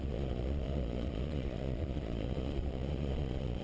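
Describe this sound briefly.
Wind buffeting the microphone of a bike-mounted action camera along with mountain-bike tyres rolling on tarmac, a steady low rumble.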